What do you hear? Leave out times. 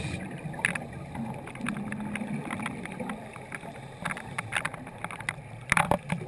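Scuba breathing heard underwater through a camera housing.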